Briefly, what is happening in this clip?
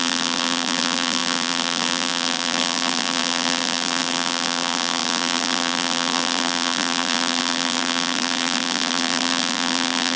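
Diesel engine of a John Deere Pro Stock pulling tractor in a runaway.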